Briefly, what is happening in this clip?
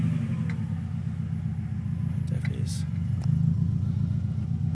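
1992 Subaru Impreza WRX's turbocharged flat-four starting on the starter: a few clicks.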